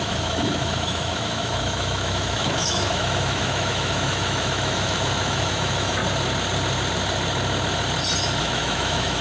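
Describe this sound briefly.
Hino FM 260 TI truck's six-cylinder diesel engine running steadily at idle, driving the hydraulics of its loader crane while the boom is worked, with a few sharp clicks.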